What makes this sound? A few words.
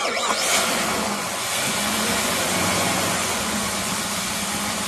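car engine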